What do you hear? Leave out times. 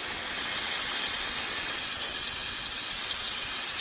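Paint spraying onto a metal miniature as its base coat.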